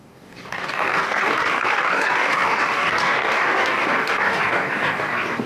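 Audience applauding, starting about a second in and thinning out near the end.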